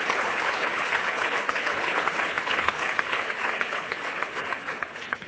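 Audience applauding, the clapping thinning out and fading away near the end.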